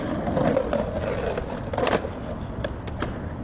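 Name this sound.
skateboard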